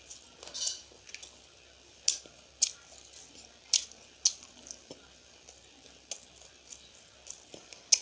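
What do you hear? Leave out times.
Close-up chewing and biting of fried gol pitha: sharp, irregular crackles and mouth clicks at uneven intervals.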